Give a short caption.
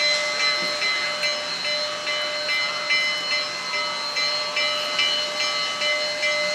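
Union Pacific 844, a 4-8-4 steam locomotive, approaching slowly with its bell ringing steadily, struck over and over at an even rhythm, over a constant hiss of escaping steam.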